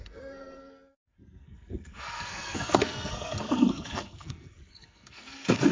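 Motorized toy bulldozer's small electric motor whirring and its plastic tracks clattering on a plastic slide, in two bursts, the second near the end. A steady hum-like tone stops about a second in, before the motor sound starts.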